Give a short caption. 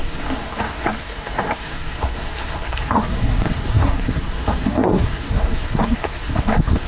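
Kayak paddle strokes splashing and dripping in the water at irregular intervals, a couple of them louder, over a low rumble of wind on the microphone.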